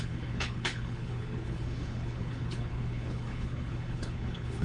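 Steady low hum of a camper's air conditioner, with a few short light taps of Uno cards being laid down on the table.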